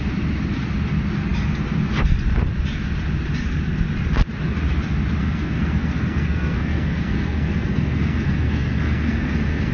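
Steady low drone of a passenger train's diesel engine running at the platform. Sharp knocks come about two seconds in and again, louder, just before the midpoint.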